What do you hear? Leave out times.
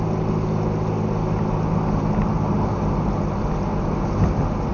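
Steady low engine and road drone inside a moving car's cabin, picked up by a windshield-mounted dash camera's built-in microphone.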